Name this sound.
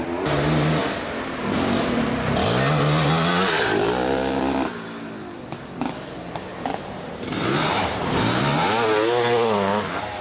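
motorcycle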